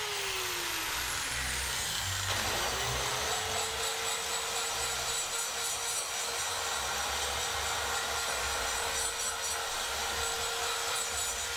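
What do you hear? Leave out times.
High-speed die grinder with a burr porting a Mazda 12-valve cylinder head: a steady high whine over a scratchy grinding rasp.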